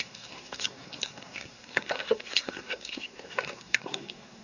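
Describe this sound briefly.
Close-up chewing of fried, pressure-cooked quail, with irregular crisp crunches and wet mouth clicks.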